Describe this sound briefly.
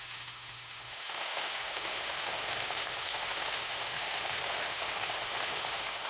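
Minced garlic sizzling in melted butter in a nonstick pan, with a spatula scraping and tapping against the pan as a block of cream cheese is mashed and stirred in. The sizzle is a steady hiss.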